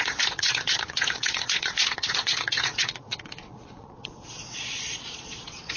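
Aerosol spray-paint can shaken hard, its mixing ball rattling rapidly for about three seconds. After a brief pause, the nozzle is pressed and paint hisses out steadily for the last two seconds.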